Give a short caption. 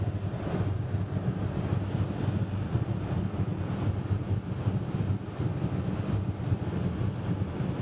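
Light ski plane's engine and propeller running steadily as a loud, low drone.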